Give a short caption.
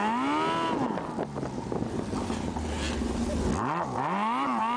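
Yamaha RX1 Mountain snowmobile's four-stroke four-cylinder engine revving hard and accelerating in repeated pulls, its pitch climbing and dropping.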